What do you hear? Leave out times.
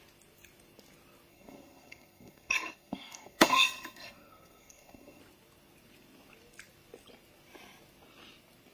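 A metal spoon clinking and scraping against a ceramic plate in scattered clusters as food is scooped up, with quiet chewing in between.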